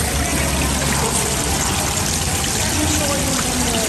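Small stream of water running and trickling over rocks, steady, with a low hum underneath.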